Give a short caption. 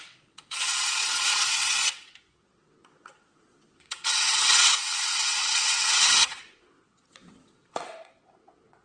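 A Canon Auto Zoom 814 Super 8 camera's electric motor running in short spells.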